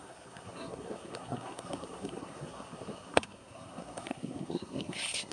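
Water splashing and rushing along the plastic hull of a moving Hobie kayak, with a few sharp knocks, the loudest about three seconds in.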